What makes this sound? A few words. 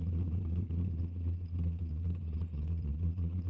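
car engine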